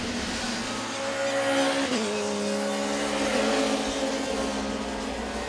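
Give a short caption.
Touring race car engines running hard, their pitch climbing and falling as the cars rev and shift.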